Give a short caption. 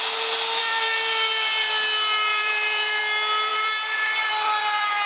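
Makita 3709 trim router running at full speed with its bit cutting along the edge of a wooden panel.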